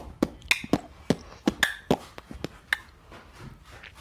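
A child beatboxing: sharp mouth pops and clicks at about three or four a second, stopping about three seconds in.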